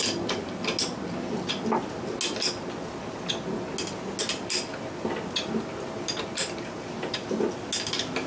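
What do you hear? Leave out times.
Irregular metallic clinks and clicks of hand tools and bolts being handled while refitting bolts on a cast-iron lathe drive unit.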